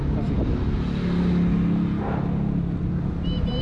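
A motor vehicle's engine running on the street, swelling to its loudest around the middle and then fading, over a low wind rumble on the microphone.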